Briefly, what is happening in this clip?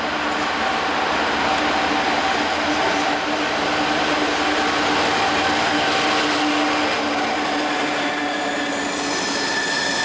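GB Railfreight Class 66 diesel locomotive 66751 passing through with its two-stroke EMD diesel running.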